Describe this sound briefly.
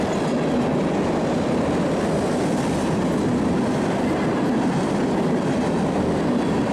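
Loaded tank cars of a freight train rolling past close by: a loud, steady noise of steel wheels on rail, with wheels clicking over the rail joints.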